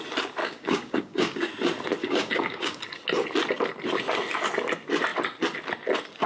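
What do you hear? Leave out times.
A person chewing and crunching spicy kimchi with boiled pork.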